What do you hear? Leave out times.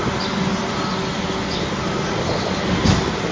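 Outdoor street ambience: a steady low rumble like distant traffic.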